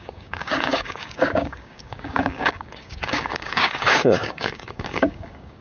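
A foil sachet being pulled open by hand: irregular crinkling and tearing of the foil in short bursts.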